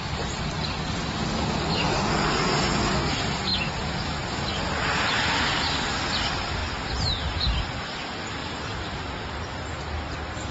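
Outdoor background noise: a steady low rumble with two passing swells of hiss, and a few faint, short bird chirps.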